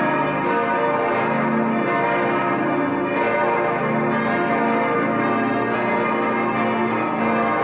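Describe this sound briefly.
Full peal (Großplenum) of the Stiftskirche's twenty church bells, all swinging and ringing together. A dense, unbroken tangle of overlapping strikes at many pitches.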